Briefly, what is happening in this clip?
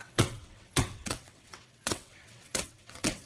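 Sharp pops and squelches from a large batch of soft slime as hands press and poke into it.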